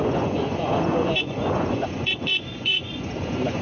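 Motorcycle horn beeping over the running engine and road noise: one short beep, then three quick beeps about a second later.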